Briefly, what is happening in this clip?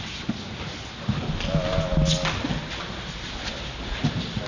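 Grapplers sparring on foam mats: bodies and bare feet scuffling and thudding on the mat, with sharp slaps and knocks scattered throughout and the wrestlers' breathing and grunts.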